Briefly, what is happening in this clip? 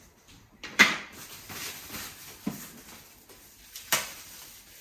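Irregular knocks and clacks of long white TV bezel strips being handled and set down on a wooden floor.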